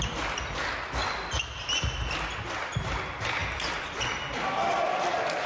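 Table tennis rally: the celluloid ball cracking off rackets and the table roughly every half second, echoing in a large sports hall, with shoes squeaking on the hall floor. The strikes stop about two and a half seconds in as the point ends.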